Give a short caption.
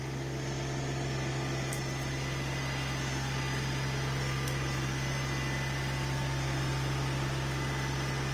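LS MT125 sub-compact tractor's diesel engine throttled up.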